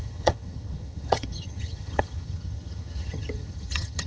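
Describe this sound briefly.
Small hatchet chopping kindling from firewood on a log.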